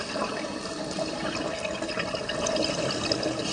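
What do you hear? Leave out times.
Scuba regulator breathing underwater.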